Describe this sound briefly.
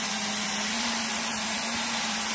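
An electric power tool running steadily with a strong hiss. Its motor hum shifts slightly in pitch a few times.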